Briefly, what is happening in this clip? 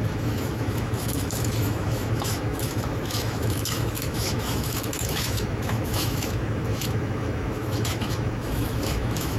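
Small scissors snipping paper in short, irregular cuts while trimming around a printed image, faint throughout.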